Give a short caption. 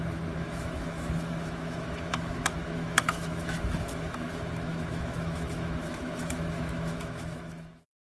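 Scattered light metallic clicks and clinks of hand tools and the thermostat cover being handled under the engine, over a steady low hum.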